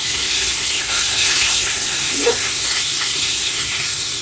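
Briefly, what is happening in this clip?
Crab egg roll shallow-frying in hot oil in a cast-iron skillet.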